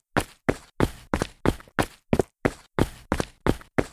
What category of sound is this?
Sound effects > Human sounds and actions